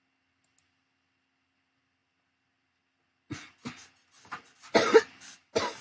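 A person coughing: a short run of irregular coughs after about three and a half seconds of silence, the loudest a little before the end.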